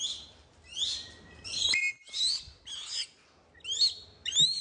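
Young hawk calling close by: a run of about seven high, sharp, upward-sweeping calls, one every half to three-quarters of a second, the last few the loudest.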